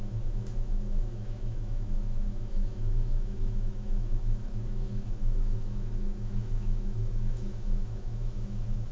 Utena, Lithuania, in the well
microphones in the (abandoned) well